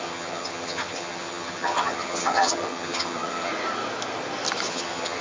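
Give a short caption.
Scattered light clicks and soft rustles of a cat playing with a cord that is dragged and swung over a rug near a toy pram.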